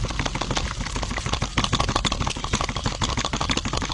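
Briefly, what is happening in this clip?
Small motor of a home-made toy concrete mixer, switched on and running steadily with a fast, even clatter as the drum turns its wet sand mix.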